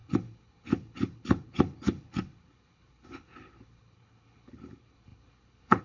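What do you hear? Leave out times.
A cleaver chopping on a wooden cutting board: a few separate knocks.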